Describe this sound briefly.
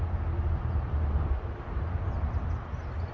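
Steady outdoor background noise with a strong low rumble.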